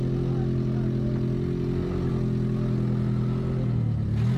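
A one-ton Geo Tracker's engine running steadily at low revs. About four seconds in, its pitch sags briefly and then comes back up.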